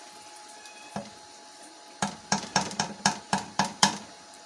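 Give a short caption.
Wooden spoon knocked against the rim of an aluminium cooking pot to shake the thick stew off it.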